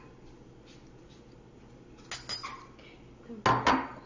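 Metal utensils and dishes clinking and being set down: one sharp clink at the start, two more a little over two seconds in, and the loudest pair near the end, each ringing briefly.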